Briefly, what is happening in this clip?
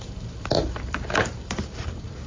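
Felt-tip marker squeaking and scratching in many short, quiet strokes as it writes on a bento box lid.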